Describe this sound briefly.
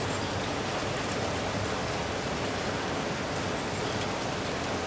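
Moderate rain falling steadily, an even, unbroken patter of drops.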